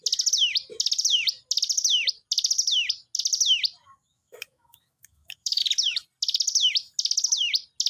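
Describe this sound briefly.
Ciblek gunung (a prinia) calling.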